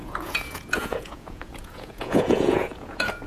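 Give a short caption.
Close-miked eating sounds: a person biting and chewing soft tofu in chili sauce and fried flatbread.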